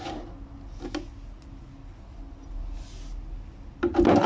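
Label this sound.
wire cutters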